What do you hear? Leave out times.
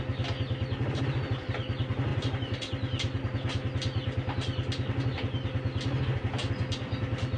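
A Honda Supra X 125 FI's single-cylinder four-stroke engine idling steadily in a fast even pulse, with a few brief swells in loudness.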